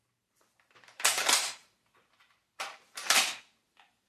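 Handling noise as an M1903 rifle is lifted off a cloth-covered table: two loud scraping rustles, about a second in and about three seconds in, with a few light knocks between them and a short one near the end.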